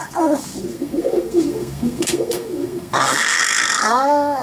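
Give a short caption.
A pet crow giving three loud, harsh calls.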